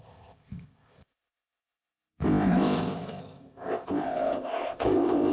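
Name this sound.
tiger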